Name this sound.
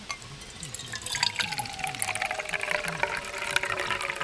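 pouring liquid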